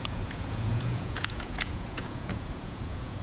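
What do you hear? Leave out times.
Empty aluminium drink cans clinking and rattling as they are handled and packed into a bag.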